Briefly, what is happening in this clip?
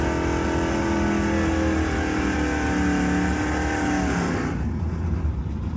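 Drag car engine held at high revs, a steady pitched drone with the rear tyres spinning in a burnout.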